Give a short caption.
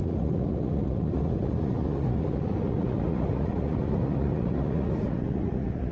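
MCWW car wash blower dryers running, a loud steady rush of air heard from inside the car during the drying stage.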